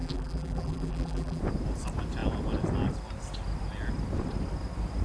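Low, steady rumble of an approaching freight train's diesel locomotives, mixed with wind buffeting the microphone. Faint voices come through about one to three seconds in.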